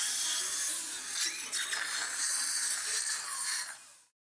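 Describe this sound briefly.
Dental instruments working in a child's mouth during a teeth cleaning: a steady high hiss.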